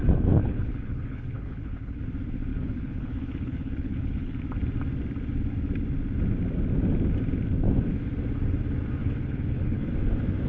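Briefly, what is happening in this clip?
Kawasaki KLE 500 parallel-twin dual-sport motorcycle engine running steadily under the rider while riding a rough gravel track.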